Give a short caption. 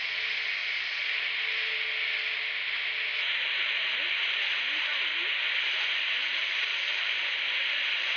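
Shortwave reception of the WWV time station on 5 MHz on a modified Digitech AR1758 receiver's tiny speaker: loud, steady static hiss.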